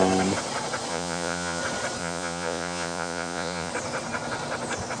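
Close, steady breathing while a screwdriver slowly backs out the air cleaner cover screw on a Honda mower engine, with a fast, even high ticking underneath.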